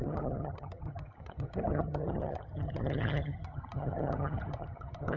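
Muffled rushing and gurgling of water heard underwater from a mask-mounted camera, swelling and fading about once a second, with scattered small sharp clicks.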